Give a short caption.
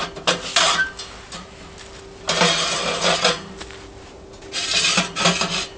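Metal parts of a Gstove wood stove being unpacked: scattered clinks and knocks, rustling of the bag and dry leaves, and a few long metal-on-metal scrapes as the nested flue-pipe sections are slid out of the stove body.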